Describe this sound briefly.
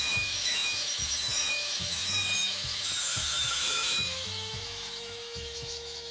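Angle grinder with a cutting blade trimming the edge of an aluminum miter cut: a harsh rasping cut that comes in short repeated surges.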